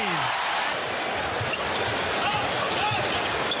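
Basketball dribbling on an arena hardwood court, over the steady noise of a large arena crowd.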